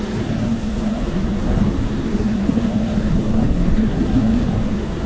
Soundscapes > Nature
Wind cables #1
Wind rushing through overhead electrical cables, creating an eerie singing sound. Recorded in the countryside. The Zoom H2essential recorder was used to record this sound.